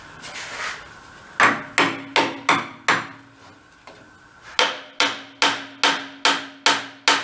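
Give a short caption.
Hammer blows on steel as a splined drivetrain part is driven into place on the tractor, each strike leaving a short metallic ring. First come five quick blows.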